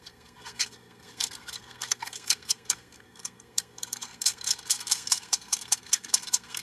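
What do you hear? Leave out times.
Hands handling parts on a metal tube amplifier chassis: scattered clicks and knocks.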